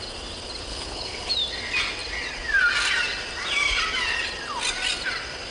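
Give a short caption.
Forest ambience.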